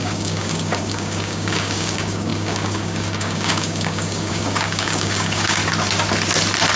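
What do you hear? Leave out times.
Flat-coated retriever puppy chewing and tearing at a toy octopus.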